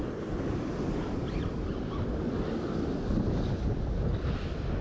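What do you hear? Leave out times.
Strong wind buffeting the microphone over the sea surging and washing against the rocks, a steady rushing noise.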